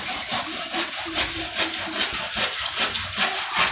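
Leafy branches of a kamini (orange jasmine) tree rustling and scraping in an irregular run as they are cut back by hand.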